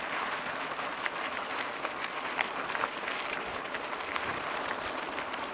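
Mountain bike tyres rolling over loose gravel and stones, a steady crunching hiss with many small clicks and rattles from the bike.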